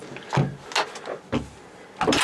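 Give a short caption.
Knocking and handling noise inside a hunting blind.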